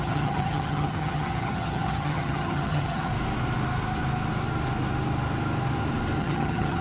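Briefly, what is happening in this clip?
Steady machine drone with two constant whining tones over it.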